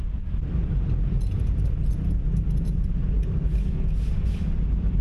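A steady, loud low rumble throughout, with a few sharp metallic clicks from a T-wrench working loose the front brake caliper bolts of a Honda ADV 160 scooter, about one and a half seconds in and again near the end.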